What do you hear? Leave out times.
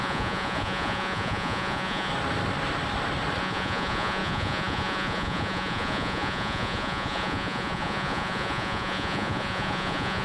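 Steady wind rush and the even whine of a Bixler RC plane's electric motor and propeller at constant throttle, heard from a camera mounted on the plane in flight.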